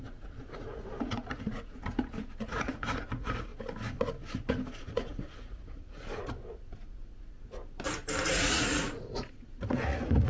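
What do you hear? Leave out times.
Corrugated cardboard rubbing and scraping as folded box pieces are handled and slid together, in several longer scraping bursts between scattered clicks and taps. A hard plastic lamp socket is knocked against the cardboard as it is fitted.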